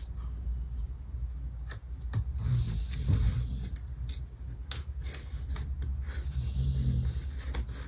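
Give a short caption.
Paper stickers and planner pages being handled on a desk: scattered light clicks and taps with short stretches of soft paper rustling.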